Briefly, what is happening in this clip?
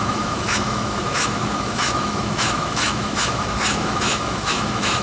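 A fine paintbrush stroking white paint onto cotton cloth.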